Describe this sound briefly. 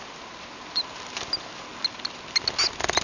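Pet mouse pups squeaking in short, high chirps that come in clusters, with brief rustles of wood-shaving and tissue bedding as the mother moves over them in the nest.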